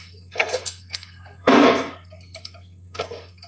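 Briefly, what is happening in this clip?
Irregular clicks, clinks and knocks of hand tools and metal parts on a stripped-down motorcycle engine being worked on by hand.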